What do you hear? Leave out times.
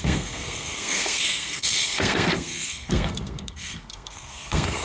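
BMX bike on skatepark ramps.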